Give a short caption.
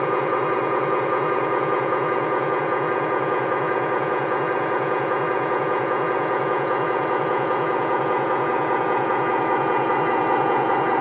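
MTH Protosound 3 sound system in a USA Trains F-3 model locomotive playing a diesel prime-mover sound through its speaker.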